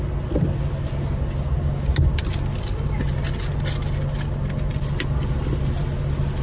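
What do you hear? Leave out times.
Light metallic jingling and clicking of small items being handled inside a car cabin.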